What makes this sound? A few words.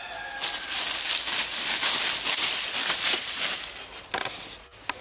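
rustling leaves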